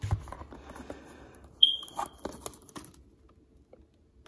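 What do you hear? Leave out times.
A shrink-wrapped cardboard trading-card box being handled and lifted off a table.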